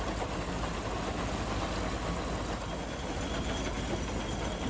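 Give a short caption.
A 1911 Case 36 x 58 inch grain separator threshing oat bundles, running steadily under belt power with a continuous mechanical clatter and rumble. A thin high whine comes and goes.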